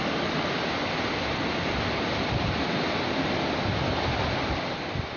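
Small sea waves breaking and washing up a sandy beach: a steady, even rush of surf.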